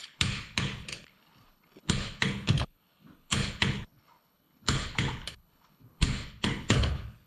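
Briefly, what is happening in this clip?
Hand tools at work refitting the car's wheel.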